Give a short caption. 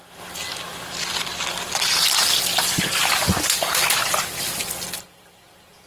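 Water balloons bursting under a car tyre: water splashing and sloshing, building up.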